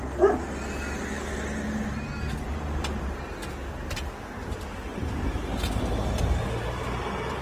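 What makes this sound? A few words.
dog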